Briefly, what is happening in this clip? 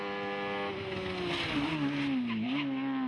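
Group H hillclimb race car engines revving hard through a hairpin. The pitch climbs under full throttle, and the sound breaks off abruptly a few times where one take cuts to the next.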